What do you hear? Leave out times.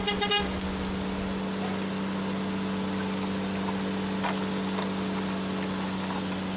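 Truck horn tooting in short bursts over a steady low engine-like hum.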